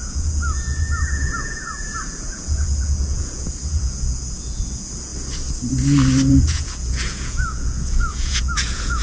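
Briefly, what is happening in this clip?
Riverside forest ambience: a steady high-pitched insect drone.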